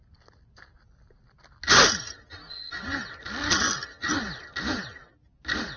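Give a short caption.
FPV freestyle quadcopter's motors whining as it flies close by, the pitch rising and falling again and again with each burst of throttle.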